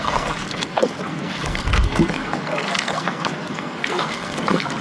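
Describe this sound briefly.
Canoe paddling: the paddle dipping and pulling through the water, with splashes and drips off the blade throughout.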